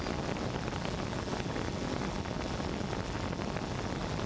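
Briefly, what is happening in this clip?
Multirotor drone's electric motors and propellers buzzing steadily, recorded on board, mixed with heavy wind and propeller-wash noise.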